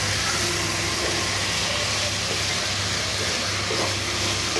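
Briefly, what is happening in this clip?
Chicken pieces in onion-chilli masala sizzling steadily in oil in a nonstick kadai while a wooden spatula stirs them.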